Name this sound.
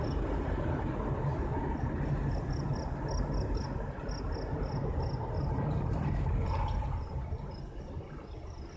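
car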